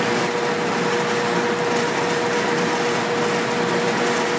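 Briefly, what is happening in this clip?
Steady, loud industrial machine noise: a constant rushing drone with a steady hum and no distinct hammer blows.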